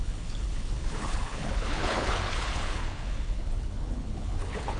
yokohama, harbour park, sea waves
At the harbour park in the night. Sea waves under a small passenger bridge. Mild wind on a warm summer night.
international city scapes - topographic field recordings and social ambiences
28 June 2011, 17:30